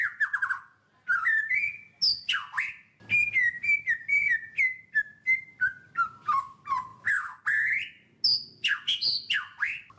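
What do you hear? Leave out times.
White-rumped shama singing loudly in long, varied phrases of clear whistles and fast trills.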